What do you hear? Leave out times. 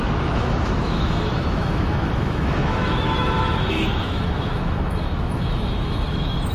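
Motorcycle riding through slow city traffic, heard from the rider's own camera: a steady, loud rush of the bike's engine, wind and road noise, with the surrounding traffic mixed in.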